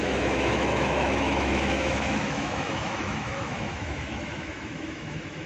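A vehicle passing by with a low rumble and a rushing hiss, swelling to its loudest about a second in and then slowly fading away.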